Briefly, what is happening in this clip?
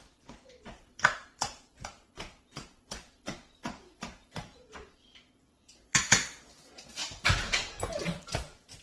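Kitchen knife chopping food.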